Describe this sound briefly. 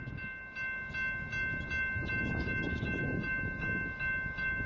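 Grade-crossing bell ringing steadily as a Union Pacific freight approaches, over a low rumble.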